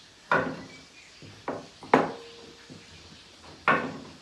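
Kitchen knife chopping soft canned jackfruit pieces on a wooden chopping board: four sharp knocks of the blade at uneven intervals, the third the loudest.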